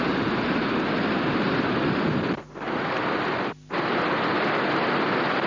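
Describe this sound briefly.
Gullfoss waterfall, a glacial river crashing over the falls: a loud, steady rush of falling water.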